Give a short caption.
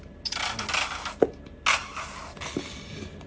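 Plastic squeeze bottle squirting thick okonomiyaki sauce in four short spurts of sputtering hiss, with a few small clicks in between.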